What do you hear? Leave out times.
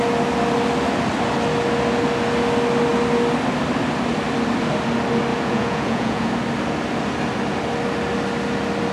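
Steady running of a mobile crane's diesel engine.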